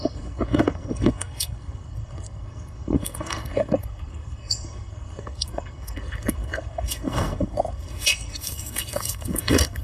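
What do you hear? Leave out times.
A macaque biting and chewing fruit close to the microphone: irregular wet crunches and clicks.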